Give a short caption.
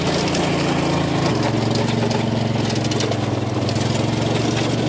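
Golf cart engine running steadily as the cart drives along.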